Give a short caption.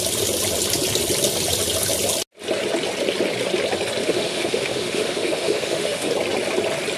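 Water steadily splashing and trickling into a fish pond, churning the surface.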